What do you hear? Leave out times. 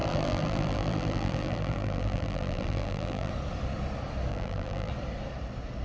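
Large tour bus's diesel engine running as the bus pulls away, its hum and road noise fading steadily as it moves off.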